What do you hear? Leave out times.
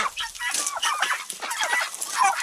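Flock of chickens and turkeys clucking and calling, many short overlapping calls with no pause between them.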